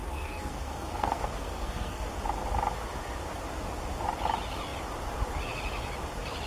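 Short calls from a large flock of waterbirds on open water, coming every second or two over a steady low rumble.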